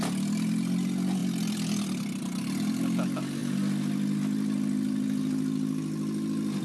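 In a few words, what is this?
truck engine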